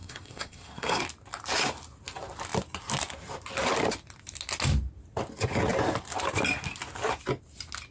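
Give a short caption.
Hands handling Pokémon TCG collection contents: a scattering of short knocks and rustles as items are picked up and set down.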